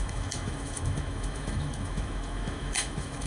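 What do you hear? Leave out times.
Hard plastic parts of a Tamiya Mini 4WD AR chassis clicking as a small red gear is worked into place by hand; the part is a stubborn, tight fit.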